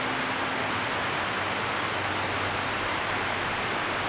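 Steady outdoor ambience: an even rushing noise in the woods, with a few faint, high bird chirps in the middle.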